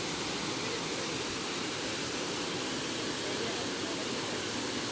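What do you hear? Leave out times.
Waterfall's steady rushing roar of falling water, constant and unbroken.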